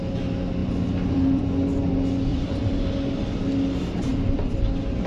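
Kobelco SK200 hydraulic excavator working under load, heard from inside the cab: the diesel engine and hydraulics run with a steady low rumble and an even humming tone. A couple of light knocks come near the end as the bucket swings over to dump into the truck.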